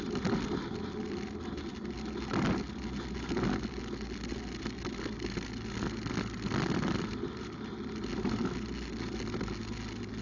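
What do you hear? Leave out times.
Bumoto Regnum motorcycle being ridden, its engine running with a steady low note under loud road noise that swells and dips.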